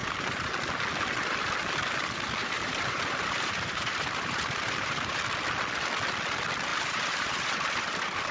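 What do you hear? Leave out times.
Sport motorcycle ridden hard at speed, heard from on board.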